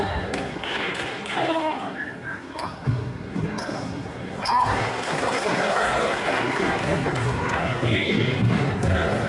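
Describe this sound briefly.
Basketball dribbled and bouncing on a hardwood gym floor during live play, amid continual shouting and chatter from players, coaches and spectators echoing in the gym.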